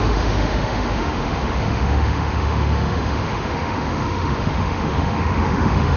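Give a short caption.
Road traffic on a busy city street: cars and vans passing close by, a steady rush of engines and tyres that swells a little as vehicles go by.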